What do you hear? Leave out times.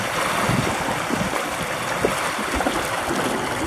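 Wind buffeting the microphone in uneven low rumbles over a steady hiss of open water and small waves.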